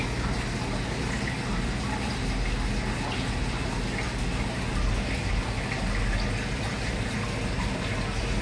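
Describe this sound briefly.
Aquarium water bubbling steadily as a stream of air bubbles breaks at the surface, over a steady low hum.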